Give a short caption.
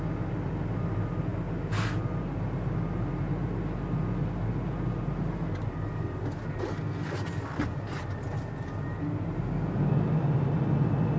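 Truck engine running, heard from inside the cab.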